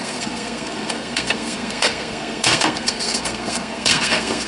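Plastic front bezel of a Cooler Master Elite 360 computer case being pulled off, its snap-in clips popping loose with a handful of sharp clicks, the loudest about two and a half and four seconds in.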